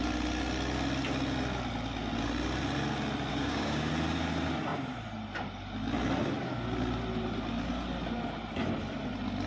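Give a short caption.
Caterpillar D6R XL bulldozer's diesel engine working as the dozer pushes earth with its blade.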